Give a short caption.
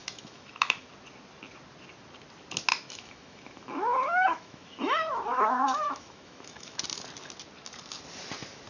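Kitten making its odd eating noises.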